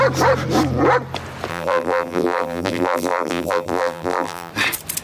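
German Shepherd dog barking and yelping in quick short calls that bend up and down in pitch, about three a second. A low steady hum underneath stops about two seconds in.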